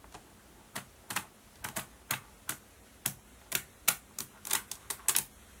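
Mini neodymium magnet balls clicking as a strand of them snaps, ball by ball, onto the side of a block of magnet balls. The run of faint, irregular clicks starts about half a second in, about fifteen in all.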